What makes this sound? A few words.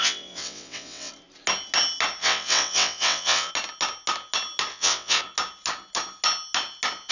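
hammer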